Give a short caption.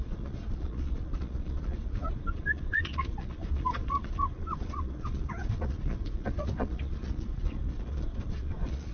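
Newborn puppies squeaking and whimpering while they nurse.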